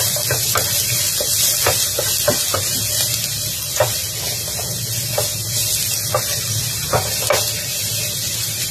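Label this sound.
frying food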